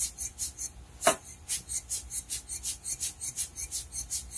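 Hand-squeezed rubber bulb air blower puffing air in short hisses, about four a second. One louder tap comes about a second in.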